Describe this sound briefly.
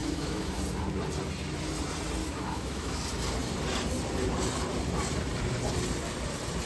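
High-pressure washer running steadily, its jet spraying water against a car's underbody and wheel arch, over a low hum with scattered light clicks.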